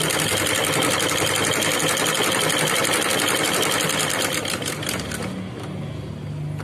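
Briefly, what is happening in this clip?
Classic sewing machine running with a buttonhole attachment fitted, stitching a buttonhole.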